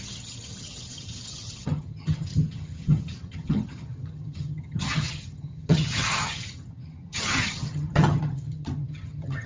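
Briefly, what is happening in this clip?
Water from a garden hose spraying onto a wet concrete floor as a steady rush.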